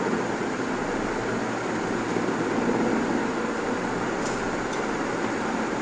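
Steady machine-like background noise. A short voice-like sound comes near the end.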